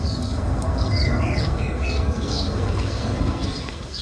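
Small birds chirping repeatedly in short high calls over a steady low rumble of noise on the microphone. The rumble fades near the end.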